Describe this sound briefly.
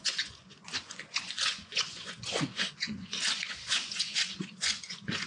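A person chewing a big mouthful of a lettuce wrap with spicy pork and kimchi: many short, sharp crunches at an irregular pace.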